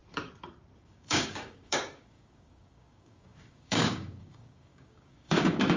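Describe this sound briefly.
Trim strip being pried and pulled off the edge of a car's vinyl-top roof by hand.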